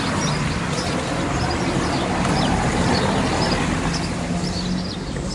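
A steady low engine hum, with short high bird chirps over it.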